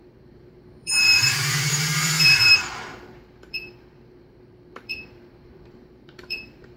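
Quadcopter's brushless motors, propellers off, spinning up briefly about half a second in and running for under two seconds before winding down. Three short high beeps follow.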